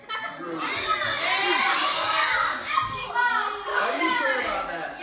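A roomful of children talking and calling out all at once, starting after a short lull about half a second in.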